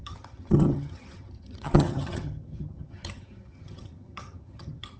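Two loud short bursts of sound about a second apart, then light ticks and clicks from a paper plate and marker being handled.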